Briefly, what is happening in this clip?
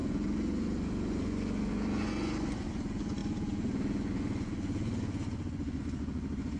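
Honda Rancher ATV's single-cylinder engine, bored out from 420 to 500, running under load, its pitch rising and falling again and again as the throttle is worked.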